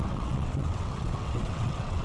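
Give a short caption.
Wind buffeting the microphone on a sailing catamaran under way, with water rushing along the hulls.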